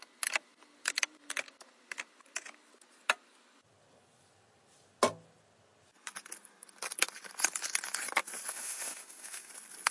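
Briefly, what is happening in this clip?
Small hard items clicking, clinking and tapping as they are handled and set down.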